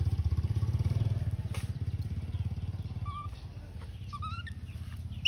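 A motorcycle engine running with a low, even putter, loudest at the start and slowly fading. Short high chirping calls come in about three seconds in and again near the end.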